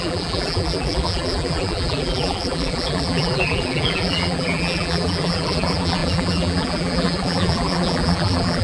體驗廚房, 見學園區桃米里 - Bird and traffic sound
Bird calls, Traffic Sound
Zoom H2n MS+XY